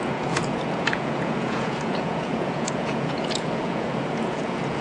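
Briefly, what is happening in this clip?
A person chewing and biting into a hamburger close to the microphone.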